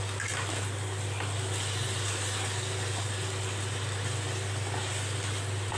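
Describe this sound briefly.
Chicken and masala frying in a steel kadai, sizzling steadily while a wooden spatula stirs and scrapes through it.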